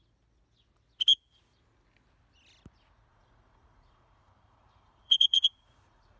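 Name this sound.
whistle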